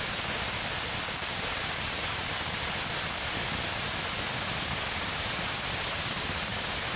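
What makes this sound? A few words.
firework fountain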